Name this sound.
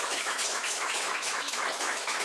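applause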